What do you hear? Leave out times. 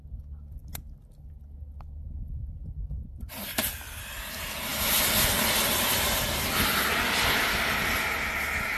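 Wood fire crackling faintly under a low rumble.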